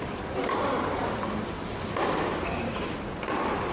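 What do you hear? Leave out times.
Tennis rally on a clay court.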